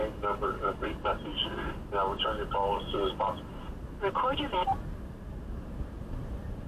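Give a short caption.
Phone on speaker playing a North American ringback tone.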